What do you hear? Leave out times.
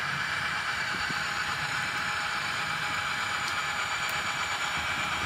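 Pair of ScaleTrains Rio Grande SD40T-2 model diesel locomotives running along layout track: a steady mechanical running noise.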